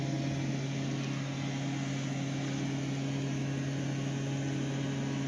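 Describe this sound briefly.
Honda RC51 SP2's 90-degree V-twin idling steadily through Yoshimura RS-3 stainless slip-on exhausts, shortened by three inches, with no revving.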